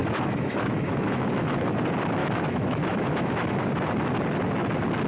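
Wind buffeting the microphone at the open window of a moving passenger train, over the train's steady running noise on the track. The mix is loud and continuous, with faint irregular clicks.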